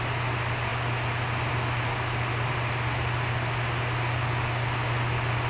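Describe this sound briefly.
Steady background hiss with a low, even hum underneath; it does not change at any point. This is the recording's room tone.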